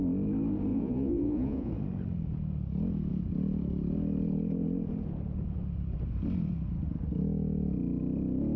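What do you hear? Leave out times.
Motorcycle engine running under way, its pitch climbing repeatedly and dropping back as it accelerates through the gears.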